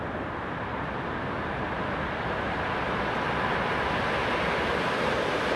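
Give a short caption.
EP2K DC electric passenger locomotive hauling a mail and baggage train, approaching at speed: its running and wheel-on-rail noise grows steadily louder.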